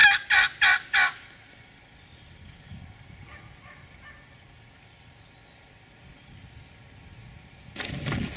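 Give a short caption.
Hand-held turkey call blown by a hunter.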